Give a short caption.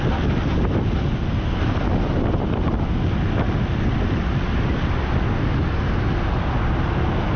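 Steady wind rushing over the microphone of a camera on a moving motorcycle, with the bike's engine and road noise underneath.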